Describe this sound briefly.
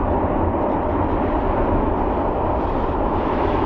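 Jet noise from a Boeing 747-400 freighter's four Rolls-Royce RB211-524 turbofans at approach power: a steady, loud rumble as the airliner passes overhead and sinks toward the runway.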